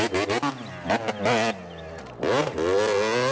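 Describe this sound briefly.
Motocross dirt bike engine revving hard several times, its pitch climbing and dropping with each twist of the throttle.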